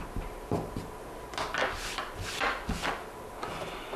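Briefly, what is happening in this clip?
Coloured pencils being handled.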